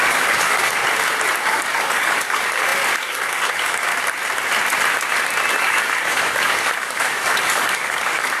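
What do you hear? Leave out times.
A concert audience applauding steadily and loudly.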